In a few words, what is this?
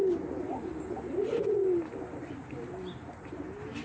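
pigeon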